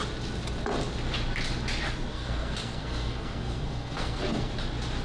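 Irregular knocks and clinks of a knife and utensils on a cutting counter as barbecue meat is sliced and orders are prepped, over a steady low hum.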